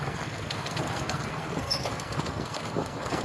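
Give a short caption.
Motorcycle running along a rough dirt track, with wind buffeting the microphone and a few short clicks and rattles.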